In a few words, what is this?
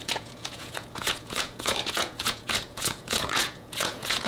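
playing cards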